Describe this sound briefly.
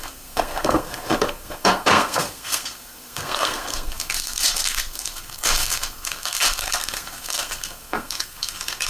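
Foil wrappers of 2018 Prizm football card packs crinkling and tearing as the packs are ripped open by hand, in short, irregular crackles.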